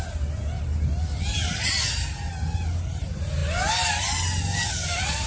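Racing quadcopter's four DYS Sun-Fun 2306 1750kV brushless motors on a 6S pack whining in flight, the pitch rising and falling again and again with throttle. A steady low rumble runs underneath.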